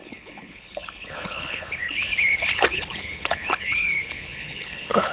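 Water splashing and sloshing as a large wels catfish is held and eased back into the river by hand, with short chirping animal calls in the background through the middle.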